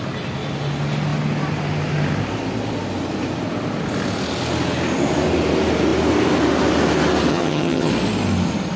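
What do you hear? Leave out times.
Busy city street traffic: jeepney, van and motorcycle engines running close by in slow traffic, with a steady engine hum.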